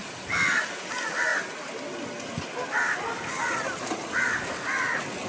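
Crows cawing repeatedly: about eight short, harsh caws, some in quick pairs, with a pause in the middle.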